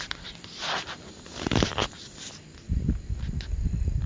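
Footsteps on old wooden barn floorboards: scattered scuffs and knocks first, then a run of heavier low thuds from about three seconds in.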